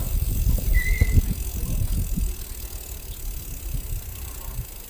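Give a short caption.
Bicycle rolling along a concrete path, rattling over a low, uneven rumble.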